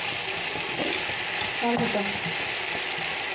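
Sliced onions and tomato sizzling in oil in a frying pan as they are sautéed and stirred, a steady hiss with one louder knock about halfway through.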